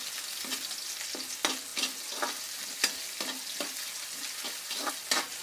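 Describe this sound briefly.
Sliced red onions, garlic and ginger sizzling in hot oil in a metal wok, with a metal spatula scraping and knocking against the wok as it stirs: sharp, irregular clanks over a steady sizzle.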